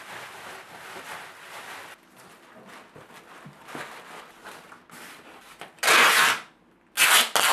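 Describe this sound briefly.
Cardboard boxes being handled and packed.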